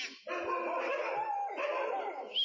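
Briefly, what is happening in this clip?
A pack of dogs, Rajapalayam hounds among them, barking: three quick barks.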